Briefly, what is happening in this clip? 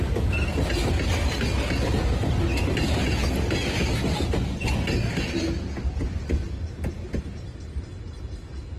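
Freight train's tank cars and covered hoppers rolling past, a steady rumble of steel wheels with repeated clicks over the rail joints.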